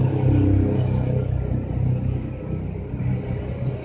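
A motor vehicle engine running steadily, a low hum that is loudest in the first second and eases slightly afterwards.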